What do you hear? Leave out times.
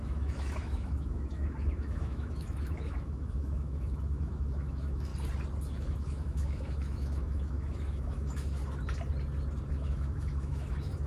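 Shallow water lapping and trickling at the shore, over a steady low rumble, with a few faint splashes.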